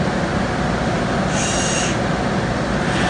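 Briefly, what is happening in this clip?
Automated liquid-handling robot running: a low steady hum.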